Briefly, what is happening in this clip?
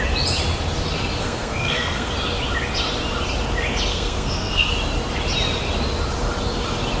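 Outdoor birdsong: many short chirps and calls from several birds, scattered throughout over a steady low rumble.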